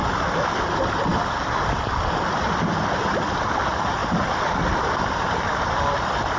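Steady splashing of a pond fountain aerator's spray falling back onto the water.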